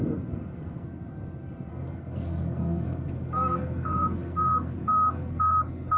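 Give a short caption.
Avant 528 compact loader's engine running steadily.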